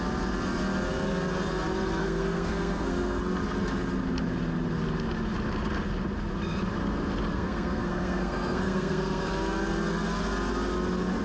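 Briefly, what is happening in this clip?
Race car engine heard from inside the cockpit, running hard under racing load, its pitch climbing as it accelerates and dropping back as it lifts, over and over around the oval.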